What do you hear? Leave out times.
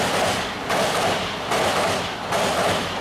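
Fast JR Freight container train crossing a steel girder railway bridge.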